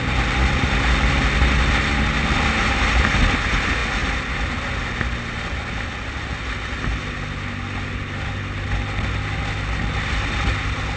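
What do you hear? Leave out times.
Adventure-touring motorcycle engine running at road speed, its note falling and rising a few times through the bends, with wind noise on the microphone.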